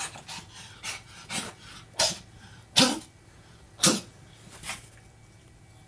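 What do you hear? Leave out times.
Pomeranian making a series of short, sharp noises while begging at its food.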